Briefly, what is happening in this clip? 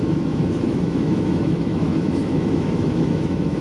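Cabin noise of a Boeing 737-800 accelerating down the runway on its takeoff roll, heard from a window seat over the wing: the CFM56-7B turbofans at takeoff power and the rolling of the wheels make a steady low rumble, with a faint steady whine above it.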